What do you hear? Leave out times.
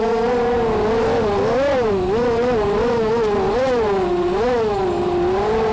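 The ZMR250 quadcopter's T-motor 1806 2300KV brushless motors and propellers whine steadily, their pitch rising and falling constantly with the throttle.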